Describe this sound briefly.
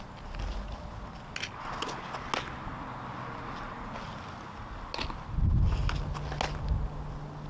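Softballs smacking into leather gloves.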